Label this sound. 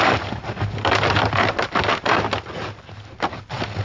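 branches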